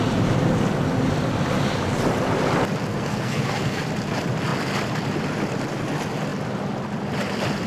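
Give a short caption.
Wind buffeting the microphone over the rush and slap of choppy sea waves.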